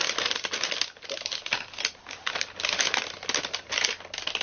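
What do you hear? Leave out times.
Paper and plastic packaging crinkling and rustling in quick, irregular bursts as a taped parcel is handled and unwrapped by hand.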